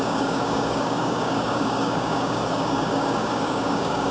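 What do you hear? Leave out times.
Steady mechanical hum and hiss of a running machine, with a few faint clicks.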